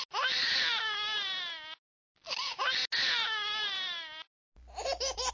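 An infant crying: two long wails, each falling in pitch, used as a sound that does not match a happy face. Near the end comes a rapid, choppy run of short infant sounds.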